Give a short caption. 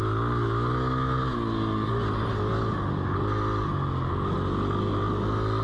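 Dirt bike engine running as the bike is ridden along a trail, its pitch rising and falling with the throttle.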